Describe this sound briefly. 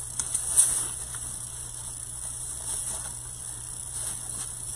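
Fabric ribbon rustling and crinkling in the hands as loops are folded and pressed onto a bow maker, with scattered soft clicks, over a steady electrical hum.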